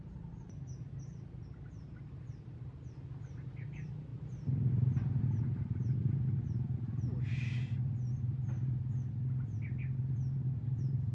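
A bird repeating short, high, falling chirps about twice a second, over a steady low hum that grows louder about four and a half seconds in. A brief hiss sounds about seven and a half seconds in.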